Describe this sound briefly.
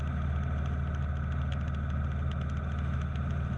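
Motorcycle engine running steadily at highway cruising speed, heard from the saddle behind the windscreen, over constant wind and road noise.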